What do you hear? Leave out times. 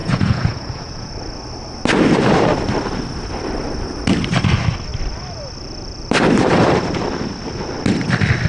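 Big Fireworks Mad Jester 500-gram 12-shot cake firing shot after shot.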